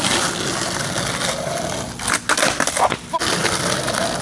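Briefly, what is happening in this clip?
Skateboard on asphalt during trick attempts, which look like fakie big spins: the wheels roll with a steady gritty hiss, broken by sharp clacks of the tail popping and the deck slapping down on the street.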